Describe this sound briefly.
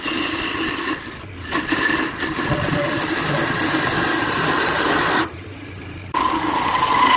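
A turning tool cutting a spinning bowl blank of colored pencils glued with epoxy on a wood lathe: a continuous scraping rasp of the cut, broken by several brief pauses.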